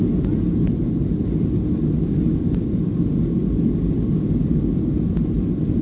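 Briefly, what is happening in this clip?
Steady low rumble inside the cabin of a Boeing 737-700 taxiing, from its CFM56-7B engines at low thrust and the rolling wheels, even in level throughout.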